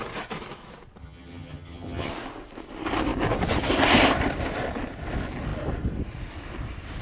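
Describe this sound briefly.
Snowboard sliding and carving over snow.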